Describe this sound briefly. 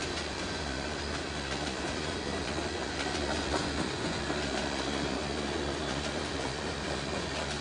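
Freight train of tank cars and covered hoppers rolling past close by: a steady noise of steel wheels running on the rail, clicking over the joints.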